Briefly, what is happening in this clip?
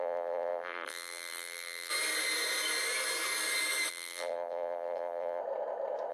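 Simulated diesel engine sound from the Amewi 22501 RC excavator's sound module, running steadily. It is broken by loud whirring, hissing bursts as the boom and bucket are driven.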